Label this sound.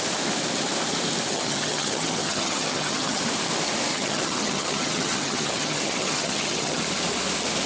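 rain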